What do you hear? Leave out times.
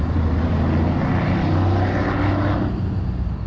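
Diesel engines of heavy trucks, a loaded logging truck among them, running hard as they pull through an intersection. The engine pitch climbs and drops several times, over tyre and traffic noise, with short air-brake hisses.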